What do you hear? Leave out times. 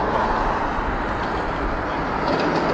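Jet engine noise from fighter jets landing side by side.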